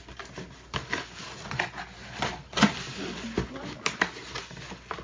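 Scattered light taps and scrapes of a white cardboard shipping box being handled while a pencil is pushed through punched holes to mark the flap beneath.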